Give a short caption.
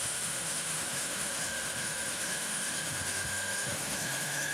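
Kaman K-MAX (K-1200) helicopter's turbine engine and intermeshing rotors running up for lift-off.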